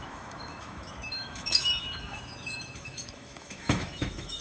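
A door chime on a shop's entry door rings briefly, a few high metallic notes, as the door is opened, about two seconds in. Near the end come two thumps, the first of them the loudest sound here.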